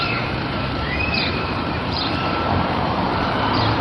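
Songbirds chirping, short high calls about once a second with a few brief whistled notes, over a steady outdoor background noise.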